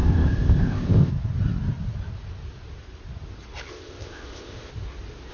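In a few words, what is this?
wind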